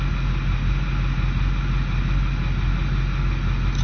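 Ford 6.4 L Powerstroke twin-turbo V8 diesel idling steadily, heard from inside the truck's cab, with two faint ticks, one at the start and one about three and a half seconds in.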